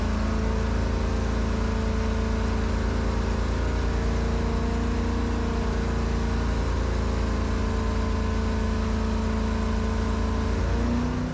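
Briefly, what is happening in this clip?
1992 GMC TopKick's 366 tall-deck V8 with throttle-body injection idling steadily.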